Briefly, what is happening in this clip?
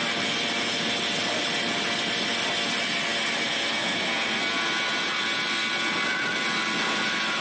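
Tomos Targa moped's small two-stroke engine running steadily and loudly while riding along at cruising speed.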